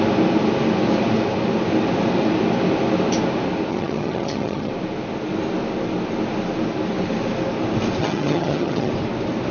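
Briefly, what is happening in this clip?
Tram running along its track, heard from inside at the front: a steady rail rumble with a constant hum, and a few light clicks.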